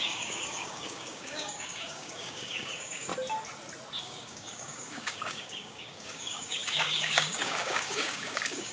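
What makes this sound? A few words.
birds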